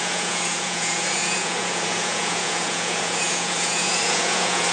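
Mazak Integrex i200ST mill-turn CNC machine cutting a part behind its closed door: a steady whir and hiss of the running spindle and coolant spraying against the window, with a steady hum underneath.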